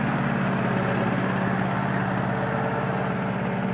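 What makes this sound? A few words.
tractor engine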